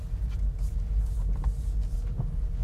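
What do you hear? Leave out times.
Steady low road and tyre rumble inside the cabin of a Hyundai IONIQ Electric driving on a wet road, with no engine sound.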